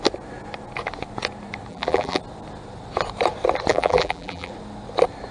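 Scattered light clicks and taps, some in quick little clusters, of hands working on parts in a car's engine bay as pieces are undone.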